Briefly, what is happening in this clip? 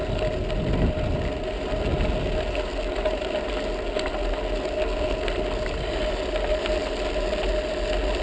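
Bicycle rolling along a gravel path, heard through a bike-mounted action camera: a steady hum with tyre noise and low wind rumble.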